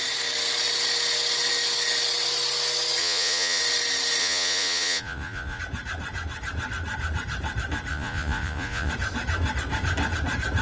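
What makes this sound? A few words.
power tools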